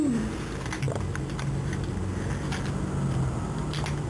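Small scattered clicks and crinkles from a ramen seasoning packet being handled in the fingers. Right at the start there is a short louder sound that falls in pitch.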